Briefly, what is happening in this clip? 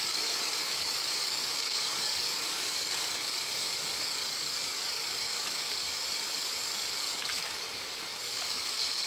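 Land Rover engine running as it drives along a woodland track, its pitch shifting a little with the throttle, over a steady high hiss.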